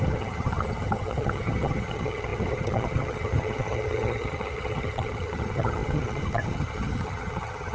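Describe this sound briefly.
Underwater ambience picked up by a diver's camera while freediving: a steady low rumble with scattered sharp clicks and crackles.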